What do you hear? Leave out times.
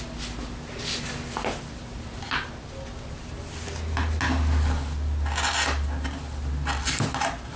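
Scissors snipping through a crocheted scarf's yarn fringe to trim it even: sharp, irregular snips, some in quick pairs.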